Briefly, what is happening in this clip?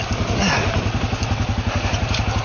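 Dirt bike engine running at low revs down a steep, rough descent, its pitch rising and falling several times as the throttle is blipped.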